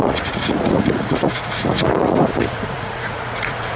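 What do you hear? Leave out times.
Road traffic.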